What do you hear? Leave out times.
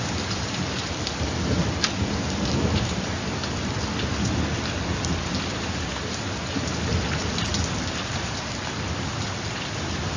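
Heavy rain falls steadily, with drops spattering close by. Low rumbles of thunder swell and fade several times.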